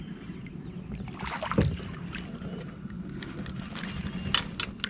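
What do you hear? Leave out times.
Scattered clicks and knocks of a fishing rod and a small fish just lifted from the water, bumping against a plastic Jackson Bite sit-on-top kayak.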